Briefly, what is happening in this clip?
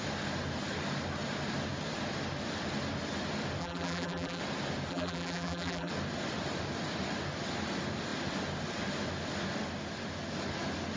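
Loud, steady din of a large marble-cutting saw running in the factory hall, with cooling water pouring down over the block being cut.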